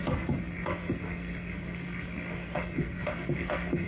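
Hansgrohe counter-mounted kitchen soap dispenser pump being pressed repeatedly to prime it, giving a series of sharp plastic-and-metal clicks. There are a few clicks in the first second, then a quicker run of about six near the end.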